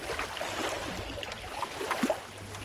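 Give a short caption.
Small lake waves lapping and splashing against a wooden dock, in irregular slaps.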